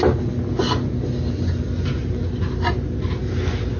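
Stiff picture cards being handled and laid down on a felt strip: a few light taps and rustles, the loudest just after the start, over a low steady room hum.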